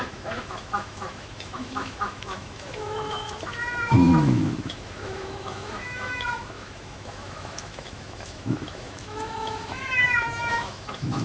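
A pet's short, high whining cries, each bending up and then down in pitch, coming several times with quiet gaps between and clustering near the end. A low rumble comes with a couple of them.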